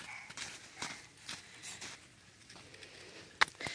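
Footsteps crunching in deep snow, a soft crunch every half second or so, with a sharp knock near the end.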